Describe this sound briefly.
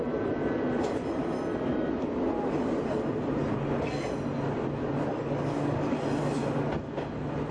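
Diesel railcar running along the line: a steady engine drone over the rumble and clatter of wheels on rail, the engine note shifting a few times.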